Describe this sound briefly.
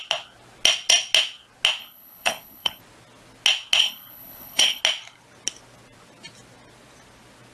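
A small hammer tapping the copper wire shank of a ring on a tapered ring mandrel, in quick runs of several light taps and a few single strokes, each with a short bright ring. The gentle tapping hardens and levels the shank wires.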